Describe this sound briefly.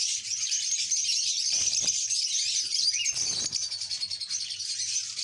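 Lovebirds chattering.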